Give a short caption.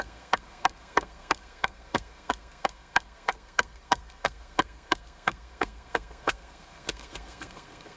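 Hatchet carving a green ash paddle blank.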